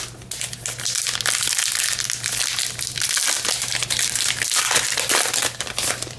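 Wrapper of a baseball card pack crinkling and tearing as it is ripped open by hand: a dense run of crackles that fades out near the end.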